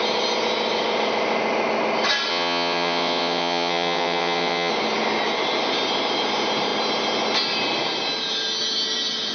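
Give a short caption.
Loud, steady machine-shop noise from an automatic loading system for long steel tubes working at a CNC lathe.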